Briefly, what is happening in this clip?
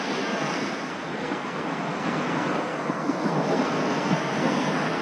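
Small waves breaking and washing up onto a sandy beach in a steady surf wash, with wind on the microphone.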